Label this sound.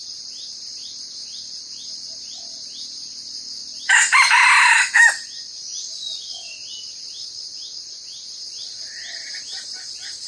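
junglefowl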